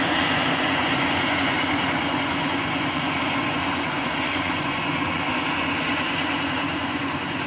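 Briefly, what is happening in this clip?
Yanmar AW82GV crawler combine harvester running while cutting rice: its diesel engine and threshing machinery give a steady drone.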